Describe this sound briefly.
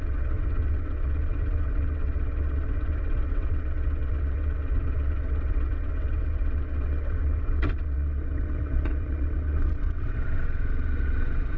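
Harley-Davidson Road King Classic's V-twin engine running steadily while the motorcycle cruises, heard close up from a camera mounted on the bike, with a strong low rumble.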